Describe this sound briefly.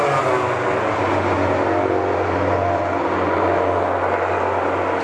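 MotoGP race-bike engine running.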